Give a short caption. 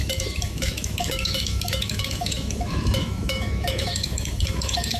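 A tiny spoon beating egg in a small glass bowl, clinking and ringing against the glass in quick runs, with a few louder knocks.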